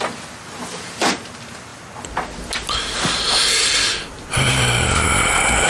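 Jacket fabric rustling as it is shrugged off and pulled from the arms, loudest over the last two seconds, with a few light clicks and knocks before it.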